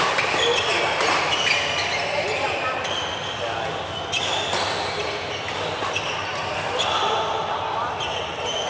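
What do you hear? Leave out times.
Badminton shuttlecock being struck by rackets during a doubles rally, sharp knocks at irregular intervals, with players' footfalls and chatter echoing in a large hall.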